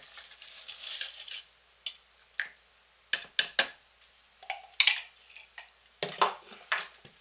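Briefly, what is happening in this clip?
Washing soda powder poured from its cardboard box into a plastic food processor bowl in a few short rustling pours, with scattered sharp clicks and knocks of the plastic bowl, lid and box being handled.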